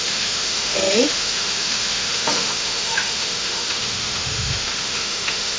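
Minced garlic frying in hot olive oil in a pan, a steady sizzle just after it is added to oil heated until ready.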